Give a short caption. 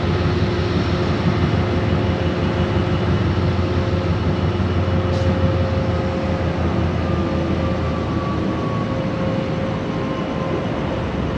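Diesel-electric freight locomotive running steadily as it hauls a train of tank wagons.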